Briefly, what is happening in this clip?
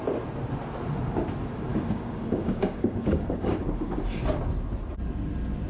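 Steady low rumble inside a Shinkansen bullet train car, with a run of knocks and clicks from a toilet compartment door being opened and handled.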